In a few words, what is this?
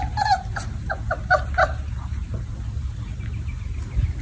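puppy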